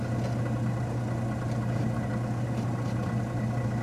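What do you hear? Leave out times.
Steady low machine hum that holds at an even level, with a few faint ticks.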